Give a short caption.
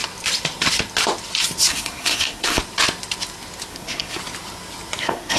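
A deck of tarot cards being shuffled.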